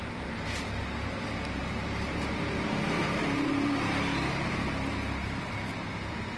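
A motor vehicle passing by: engine and road noise swell to a peak about three and a half seconds in, then fade, over a steady low hum that stops near the end.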